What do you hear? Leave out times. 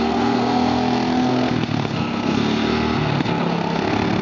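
Two garden tractors' engines running hard as they race, the engine note rising and falling over and over as they speed up and ease off.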